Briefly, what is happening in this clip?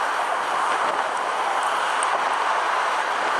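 Steady rushing road and wind noise heard from an open-air fire engine on the move: its engine, tyres and the surrounding traffic blend into one constant roar.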